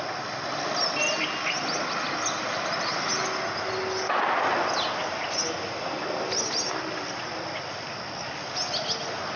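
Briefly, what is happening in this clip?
Outdoor ambience: a steady high-pitched insect drone, like crickets.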